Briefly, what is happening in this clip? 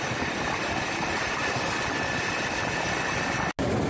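Road and traffic noise heard from a moving two-wheeler, a steady rush of wind and engine.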